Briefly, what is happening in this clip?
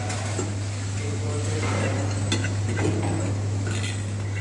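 Metal spatula scraping and tapping on a flat steel griddle as a thin layer of egg is spread and worked, in scattered clicks and scrapes over a steady low hum.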